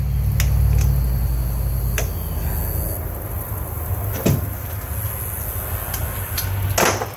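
Scattered clicks and knocks of hand tools and metal parts being handled on a UTV engine, the loudest about halfway through and near the end, over a low rumble that fades after about two seconds.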